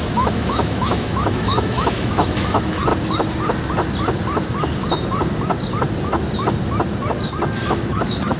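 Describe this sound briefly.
Large rat trapped in a rusty wire-mesh cage trap, biting and rattling the metal mesh in a run of sharp clicks.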